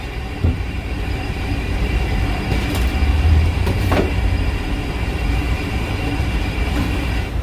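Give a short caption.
Meat cleaver chopping marinated goose pieces on a thick round wooden chopping block.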